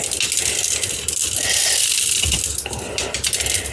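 Light scattered clicking and rattling of small glitter and diamond sprinkles being shaken onto a faux-frosted mug, with some of them falling onto a foam tray.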